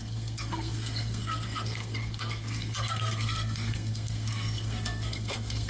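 Naan frying in oil in a cast-iron skillet: light crackling and popping, with metal tongs clicking and scraping against the pan, over a steady low hum.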